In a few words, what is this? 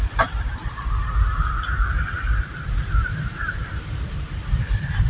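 bird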